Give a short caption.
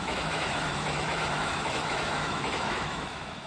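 Kintetsu 22600-series four-car limited express electric train running through the station without stopping.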